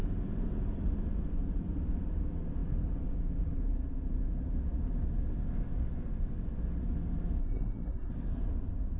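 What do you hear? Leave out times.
Van cabin noise while driving: a steady low rumble of engine and tyres on the road.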